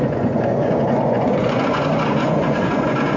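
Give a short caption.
Battery-electric 5-inch gauge Whitcomb locomotive running along the rails: a steady electric motor and gear hum over the rumble and clatter of wheels on track, its pitch shifting a few times as the speed changes.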